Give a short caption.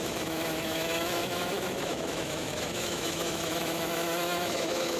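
TM K9C 125 cc two-stroke shifter kart engine running hard on track. Its pitch climbs and drops back again and again as it revs up and shifts up and down through its six gears.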